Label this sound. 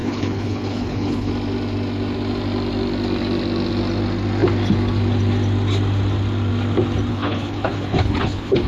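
knocks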